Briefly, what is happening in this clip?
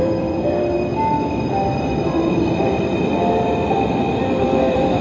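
Taipei MRT metro train pulling out of an underground platform.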